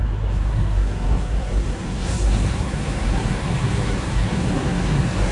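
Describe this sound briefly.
Semi truck's diesel engine running steadily, heard as a low drone from inside the cab.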